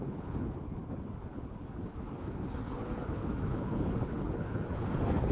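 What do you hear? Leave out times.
Motorcycle engine running at road speed under steady wind and road noise on a helmet-mounted camera.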